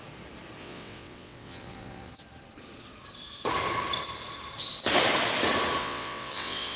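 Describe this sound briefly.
Badminton rally.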